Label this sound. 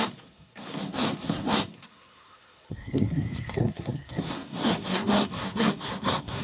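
handsaw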